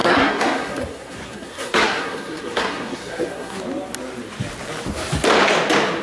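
Baseballs smacking into leather catcher's mitts three times, sharp pops that echo around a large gym, with indistinct voices in between.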